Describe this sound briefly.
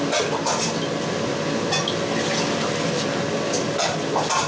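Hot water sloshing and dripping in a stainless-steel bowl as cheese curd is lifted out, stretched and put back in by gloved hands: the stretching stage of making caciocavallo. A few short knocks and splashes stand out.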